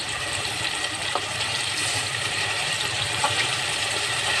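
Banana slices deep-frying in a wok of hot oil, a steady sizzle, with two faint clicks.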